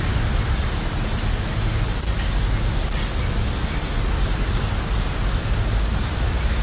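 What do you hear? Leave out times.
Crickets chirping in a steady, rapid high trill, over a low steady rumble.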